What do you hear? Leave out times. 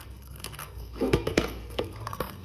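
Crisp, crunchy chewing of raw green mango close to the microphone.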